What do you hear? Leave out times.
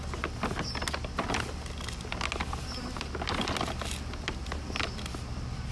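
Paper bag of diatomaceous earth rustling and crinkling as a plastic duster bottle is dipped in and filled with the powder: a run of irregular rustles, scrapes and light clicks.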